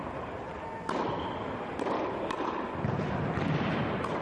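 Tennis balls being struck with a racket and bouncing on the court: several sharp pops about a second apart, over a steady background hum.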